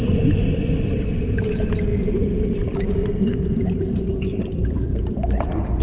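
Legs wading through knee-deep swamp water, sloshing and splashing, over a low sustained droning tone.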